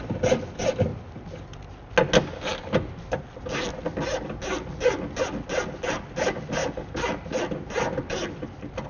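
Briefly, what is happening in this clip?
Hand socket ratchet on a long extension clicking in a quick, even rhythm as it backs out the 10 mm bolts holding the power window regulator and motor inside the door.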